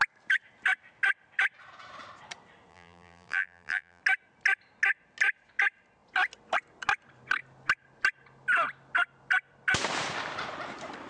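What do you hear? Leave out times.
Wild turkey toms gobbling.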